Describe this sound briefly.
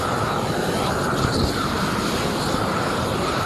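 Propane roofing torch burning at full flame, a loud, steady rush, as it heats a torch-down modified bitumen roll and the old roof surface to fuse them. The old surface is hard and dry, so it is being overheated until it melts to the new layer.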